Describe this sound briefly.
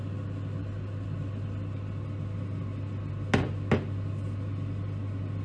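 Steady low electrical hum of a running kitchen appliance, with a few sharp knocks.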